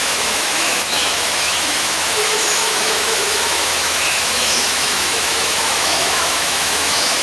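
Steady rushing hiss of a waterfall, with a few faint, short, high bird chirps over it.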